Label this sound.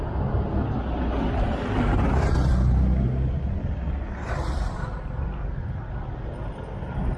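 wind noise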